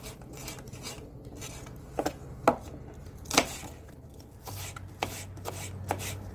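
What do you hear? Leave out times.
Kitchen knife chopping garlic on a cutting board.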